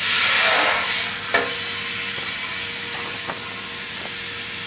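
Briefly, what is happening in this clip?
Water from a garden hose running into an empty stainless steel stockpot.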